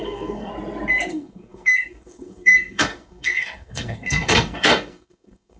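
A Panasonic microwave oven running with a low hum stops about a second in and gives four short, evenly spaced beeps, the signal that the heating cycle has finished. Its door is then unlatched and opened with a few sharp clicks and knocks, the loudest near the end.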